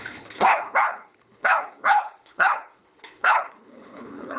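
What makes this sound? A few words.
dog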